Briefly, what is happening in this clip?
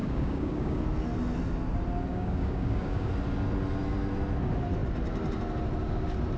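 Motor vehicle engine running at low road speed, its pitch drifting gently up and down, over a heavy rumble of wind on the microphone.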